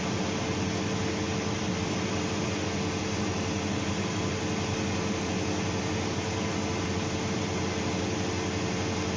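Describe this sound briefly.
Cessna 172D's six-cylinder Continental O-300 engine and propeller running steadily in flight, heard from inside the cockpit as a loud, even drone.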